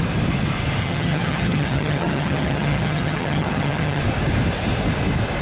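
Passenger train coaches rolling past close by: a steady rumble of wheels on the rails.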